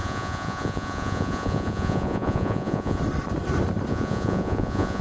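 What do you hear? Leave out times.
Kubota DC-70 combine harvester's diesel engine running under load while it unloads paddy through its auger, with a steady high whine over a low rumble.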